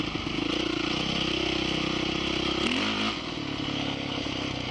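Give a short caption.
Dirt bike engine heard from the rider's own bike, running hard and revving up and down with the throttle over a dirt trail.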